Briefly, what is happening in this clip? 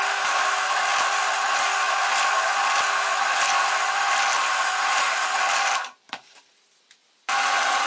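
Drill press running and boring holes through 18 mm plywood, a steady motor hum under the rasp of the bit cutting wood.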